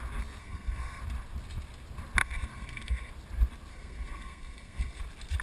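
Low, uneven rumble of wind on the microphone as a mountain bike rolls slowly over loose gravel, with a sharp click about two and a half seconds in and a smaller one near the end.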